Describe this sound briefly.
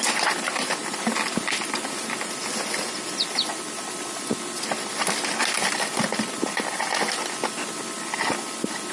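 Quail pecking and scratching about in a hay-lined cardboard box.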